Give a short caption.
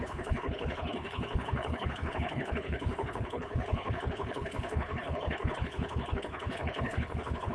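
Small engine of a motorized outrigger fishing boat running steadily at low speed, an even, rapid putter.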